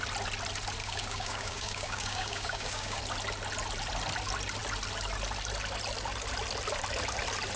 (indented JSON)
{
  "title": "cologne, altstadt, an groß st. martin, brunnen",
  "date": "2008-09-24 09:06:00",
  "description": "kleiner, alter brunnen im kirchhof, ruhiger moment im touristischen treiben derkölner altstadt\nsoundmap nrw: social ambiences, art places and topographic field recordings",
  "latitude": "50.94",
  "longitude": "6.96",
  "altitude": "56",
  "timezone": "Europe/Berlin"
}